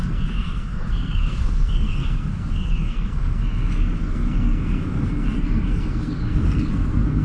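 A bird calling over and over, one short chirp about every half second, fading near the end, over a steady low outdoor rumble.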